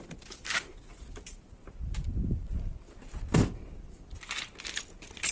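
Scattered light clicks, scrapes and low thuds of handling, with one sharp knock about three and a half seconds in.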